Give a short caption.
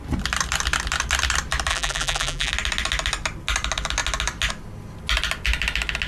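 Typing on an AEboards Kangaroo mechanical keyboard with lubed Blaecks switches, a thick aluminium plate in top mount and GMK keycaps: steady runs of key clacks broken by a few short pauses.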